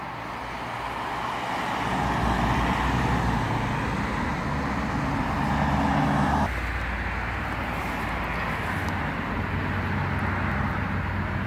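Motor-vehicle traffic on a nearby road: a low engine hum with tyre noise that grows louder, drops suddenly about six and a half seconds in, then continues as a steadier traffic hum.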